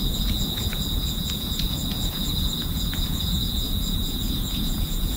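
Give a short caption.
Crickets chirring steadily: a continuous high trill with a fainter, evenly pulsing trill above it, over a low rumble. Faint soft ticks come from a kitten licking and chewing food off the pavement.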